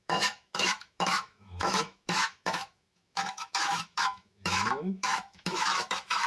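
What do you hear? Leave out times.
A spatula scraping back and forth across the bottom of a pot, stirring coconut milk and sugar as it cooks.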